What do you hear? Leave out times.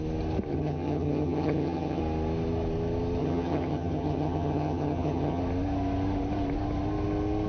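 ATV engine running under way, its pitch climbing as it accelerates and dropping as it eases off, several times over, above a constant low rumble.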